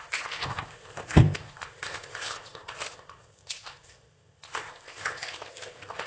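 Plastic packaging and a plastic tub being handled: irregular rustling and light clicks, with one loud thump a little under one and a half seconds in. The handling stops briefly around the middle, then starts again.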